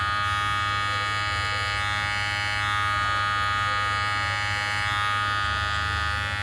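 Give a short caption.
Gold cordless T-blade hair trimmer running with a steady electric buzz as it cuts close along the side of the head and around the ear.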